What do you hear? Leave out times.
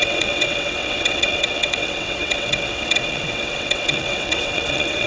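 Steady background hum with a held high whine, and faint irregular ticks from handling as thread is wrapped onto the fly at the vise.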